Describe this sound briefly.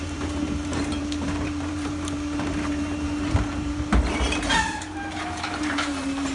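Pak-Mor rear-loader garbage truck working its hydraulic cart tipper to dump recycling carts into the hopper.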